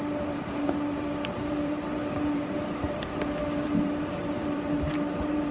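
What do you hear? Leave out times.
Tram running, heard from inside the car: a steady humming tone over a constant rumble, with a few faint clicks.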